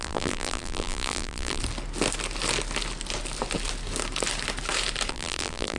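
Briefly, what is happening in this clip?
Plastic bubble wrap and air-column packing crinkling and rustling as a camera lens is wrapped.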